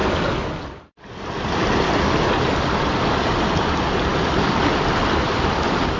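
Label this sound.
river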